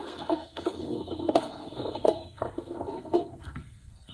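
Drink sucked through a plastic straw from a large paper soda cup, a rapid crackling, gurgling rattle that stops shortly before the end.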